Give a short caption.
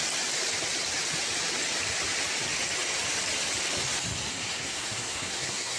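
Waterfall plunging into a rock pool.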